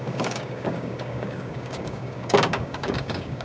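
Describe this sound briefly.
Footsteps on the wooden planks of a lakeside pier: irregular hollow knocks.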